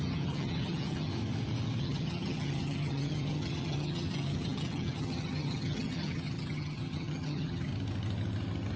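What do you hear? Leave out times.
Harley-Davidson Iron 883's air-cooled V-twin, breathing through a Vance & Hines aftermarket exhaust, idling loudly and steadily.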